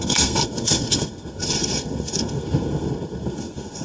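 Hand pruning shears snipping thorns off a citrus tree: two sharp cuts about half a second apart near the start, a smaller click just after, then faint rustling of leaves and branches.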